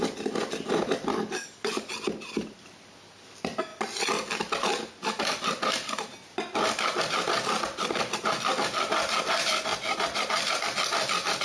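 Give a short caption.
Metal scraper blade scraping grit and dried ballast off a model railway baseboard, in spells of quick back-and-forth strokes with brief pauses between.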